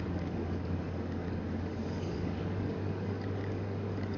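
Steady cabin noise of a moving car: a constant low engine hum with road and tyre noise.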